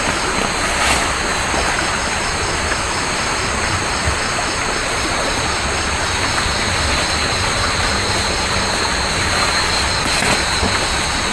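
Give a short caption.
Night insect chorus: steady high-pitched trilling of crickets and other insects, with a fine rapid pulse. A few short clicks and rustles of a dry bag and sleeping bag being handled.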